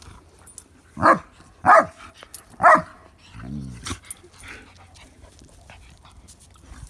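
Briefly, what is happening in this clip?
Dogs at rough play.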